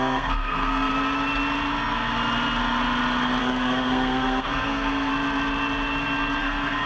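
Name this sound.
race car engine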